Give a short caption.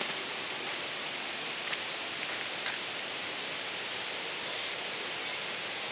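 Steady hiss of falling water.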